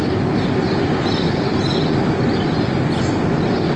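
Steady rumble of passing road traffic.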